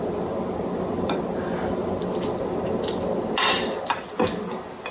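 Close-miked sounds of eating fried fish by hand: after a quiet first half, a few sharp wet clicks and smacks from about halfway on, the first the loudest.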